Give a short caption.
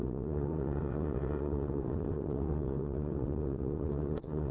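Helicopter running, a steady loud drone of rotor and engine, broken by several brief dropouts.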